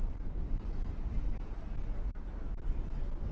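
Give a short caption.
Wind buffeting the microphone in a loud, gusting rumble, heaviest in the low end.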